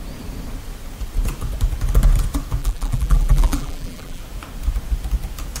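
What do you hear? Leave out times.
Typing on a computer keyboard.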